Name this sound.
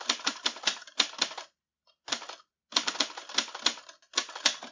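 typewriter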